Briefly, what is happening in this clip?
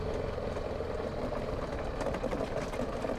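BMW G 310 GS motorcycle's single-cylinder engine running steadily as the bike is ridden along a rough lane, with road noise underneath.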